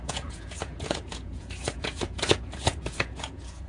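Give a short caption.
Tarot cards being shuffled by hand.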